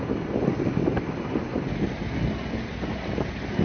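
Large farm tractors' diesel engines running as they tow show trucks out of deep mud.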